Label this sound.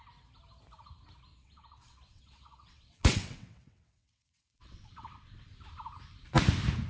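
firecracker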